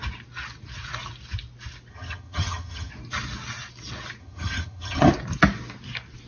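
Wooden spoon stirring and scraping through a thick mix of ground beef, onions and ketchup in a slow cooker's stoneware crock: a run of short, irregular scrapes, with two sharp knocks of the spoon against the crock about five seconds in.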